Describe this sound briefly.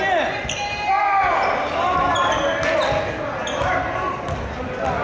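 A basketball bouncing on the hardwood gym floor during play, with many short knocks, under the voices of players and spectators, echoing in the large gym.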